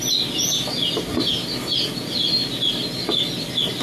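Chicken chicks peeping steadily, a quick run of short falling peeps about three a second, with a few light knocks from eggs being handled in their trays.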